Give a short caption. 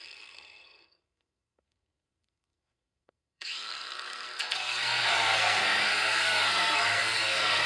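Cordless angle grinder working against the steel lid of a metal drum.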